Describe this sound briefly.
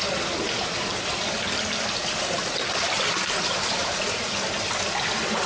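Water trickling and pouring steadily.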